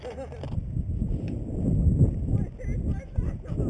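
Wind rumbling unevenly on a GoPro's microphone while the wearer moves about, with faint voices in the distance.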